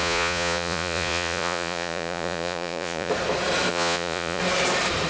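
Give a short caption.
Freight train of tank cars rolling past at close range: a continuous rumble of steel wheels on rail, with scattered clacks as wheels cross rail joints and a faint steady high wheel squeal.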